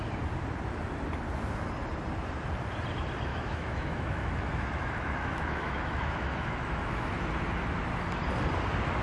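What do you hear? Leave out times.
Steady outdoor background noise of distant road traffic, an even rumble and hiss with no distinct events.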